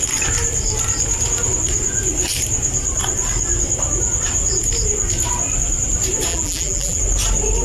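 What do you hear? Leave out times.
A cricket trilling steadily on one high note, with faint scattered clicks and taps.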